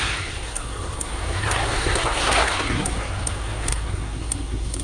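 Shallow seawater washing and trickling, swelling about two seconds in. A low buzz joins about three seconds in, with faint scattered ticks.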